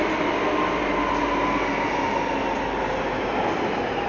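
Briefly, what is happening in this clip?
Singapore MRT train heard from inside the passenger car while running.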